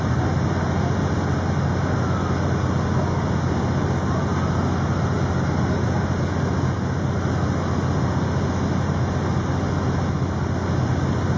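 Steady low rumble of city street noise, with no distinct events.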